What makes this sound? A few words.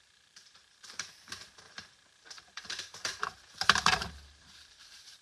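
handling clicks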